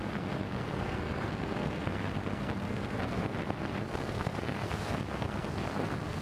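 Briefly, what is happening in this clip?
Quadcopter drone's electric motors and propellers running steadily in flight, a constant hum with wind noise on the camera's microphone.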